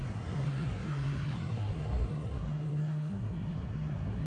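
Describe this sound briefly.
Motorcycle engine running under way, with road and wind noise on the rider's microphone.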